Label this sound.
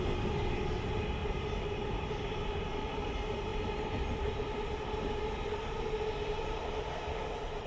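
freight train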